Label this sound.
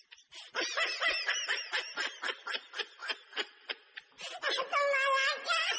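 laughter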